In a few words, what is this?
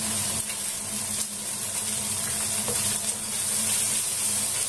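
frying food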